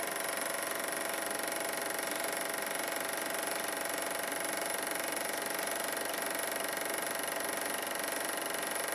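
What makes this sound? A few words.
film projector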